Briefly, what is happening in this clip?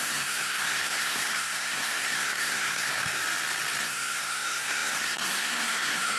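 Corded electric chainsaw cutting through a dry wooden stump, its motor running steadily in three stretches, the pitch sliding down as each cut ends.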